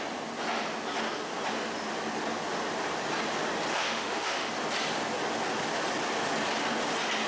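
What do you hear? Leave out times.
WDM-3D diesel-electric locomotive with an ALCO 251 V16 engine, passing close at low speed with its engine running steadily. Its wheels click over the rail joints.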